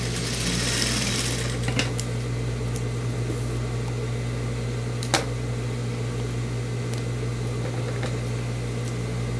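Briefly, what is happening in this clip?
Industrial straight-stitch sewing machine running in two short bursts as fabric is stitched.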